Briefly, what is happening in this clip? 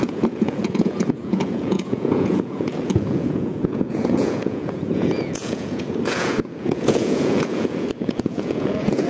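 Diwali firecrackers and fireworks going off all around without pause: a dense, continuous crackle of many small bangs, with louder single blasts now and then.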